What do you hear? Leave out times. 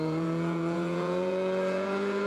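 Ford Escort Mk1 RS2000's 1998 cc four-cylinder engine at full racing throttle. Its pitch climbs and drops sharply at each upshift, several times over.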